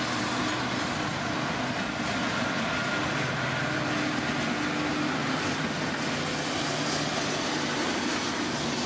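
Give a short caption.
WAP-4 electric locomotive hauling a passenger express as it pulls away from a station.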